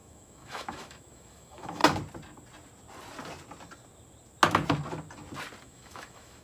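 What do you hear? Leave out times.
Footsteps with scattered knocks and clunks of someone moving about and handling things, separated by quiet stretches.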